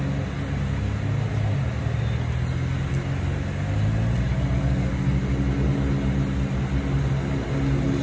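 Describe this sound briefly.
An engine running steadily with a low hum.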